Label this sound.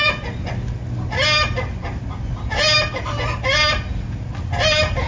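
poultry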